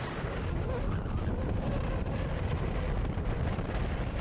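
Wind rushing over the microphone of a moving motorcycle, with the motorcycle's engine running underneath.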